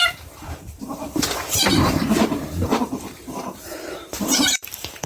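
Newborn Nigerian Dwarf goat kid bleating, three short high wavering calls, with soft rustling in the hay bedding between them.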